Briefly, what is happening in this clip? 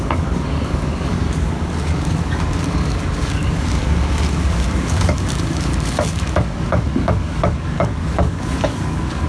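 Cleaver chopping roasted meat on a wooden chopping board.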